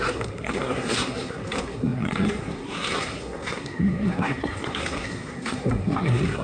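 Hand-rowed tourist boat under way: irregular knocks and clicks of the oar working against the boat, repeating every half second to a second over a quiet water background.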